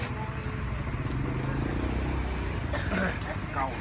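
A motor vehicle engine running with a steady low drone that fades out about two thirds of the way in. There is a brief rustle of dry herb roots being handled at the start, and voices with a laugh near the end.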